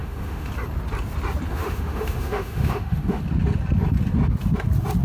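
Dogo Argentino panting close by in quick, rhythmic breaths, growing louder toward the end.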